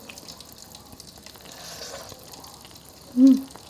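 Fish cake soup simmering in a camping pot, a faint steady bubbling and hiss. About three and a half seconds in, a short hum from a person's voice.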